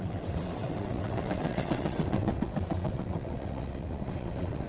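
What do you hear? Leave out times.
Fast CSX double-stack intermodal freight train passing close by: steel wheels rumbling and clattering clickety-clack over the rail joints, swelling louder a few times as the car trucks roll past.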